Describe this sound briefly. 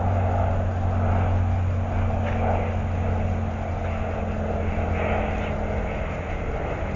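A steady low engine drone.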